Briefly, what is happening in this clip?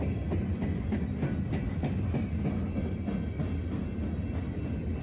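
A freight train's empty intermodal cars rolling past at a steady speed, with a continuous heavy rumble of wheels on rail and clickety-clack over the rail joints. A grade-crossing bell rings steadily through it.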